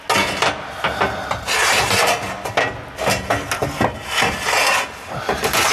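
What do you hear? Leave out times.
Irregular clunks, knocks and scraping as a 4L60E automatic transmission is shifted on a floor jack with a wooden block under its pan and worked up against the truck's frame and crossmember, with a few short squeaks.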